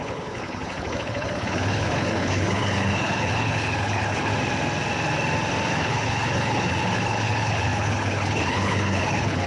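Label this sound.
motorcycle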